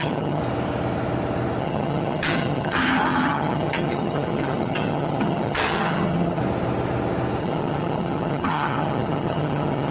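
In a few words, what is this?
hand tools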